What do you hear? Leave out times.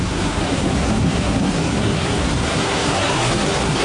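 Ocean surf breaking and washing in a continuous rushing hiss, with wind buffeting the microphone underneath.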